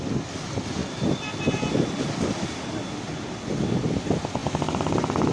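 Wind buffeting the microphone in irregular gusts over the wash of sea waves, with a brief rapid buzzing rattle near the end.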